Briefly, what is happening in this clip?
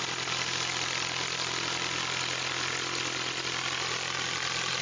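Beagle Pup light aircraft's piston engine idling steadily, its propeller turning.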